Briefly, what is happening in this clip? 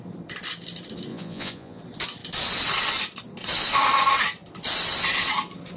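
A ratchet clicking in bursts while bolts are run in to fasten a bellhousing to a Ford 302 V8 block, with clanks of metal tools and parts.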